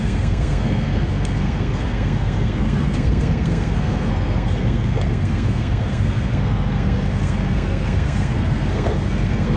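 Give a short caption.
Steady outdoor background noise: a loud low rumble under a fainter hiss that runs on evenly, with no distinct knocks or voices.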